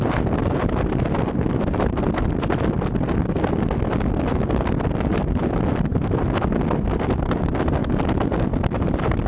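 Wind buffeting the microphone of a camera mounted on the outside of a moving car, over a steady low road rumble.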